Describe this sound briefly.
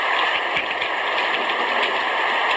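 Heavy rain falling steadily on a roof, an even hiss of drops with no breaks.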